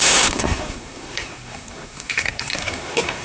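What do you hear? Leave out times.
Handling noises while reassembling an air rifle.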